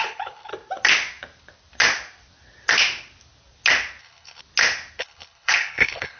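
Fingers snapping a steady beat, about one sharp snap a second, keeping time for rapping.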